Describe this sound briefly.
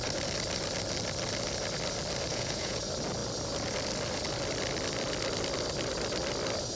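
Loud, steady motor noise from a power drain-cleaning machine working a line down a clogged urinal drain.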